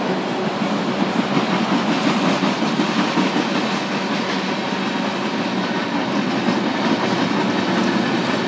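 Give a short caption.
BNSF manifest freight train rolling past, a steady rumble of wheels and cars on the rail.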